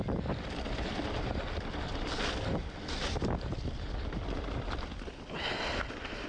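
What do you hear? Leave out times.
Loud wind buffeting the microphone over the tyre noise and rattling of a mountain bike riding a rough, wet trail, with frequent knocks from bumps.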